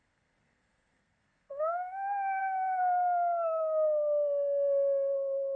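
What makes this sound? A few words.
howl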